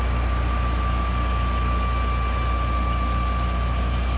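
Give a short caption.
Tractor-driven wheat thresher running steadily.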